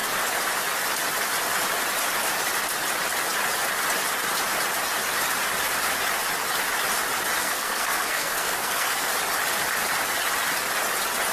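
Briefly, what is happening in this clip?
Steady rain falling in a dense, even hiss, with scattered single drops ticking through it.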